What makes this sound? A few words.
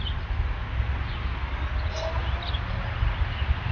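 bird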